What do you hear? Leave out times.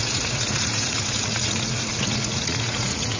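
Breaded chicken breasts frying in hot oil in a cast-iron skillet: a steady sizzle.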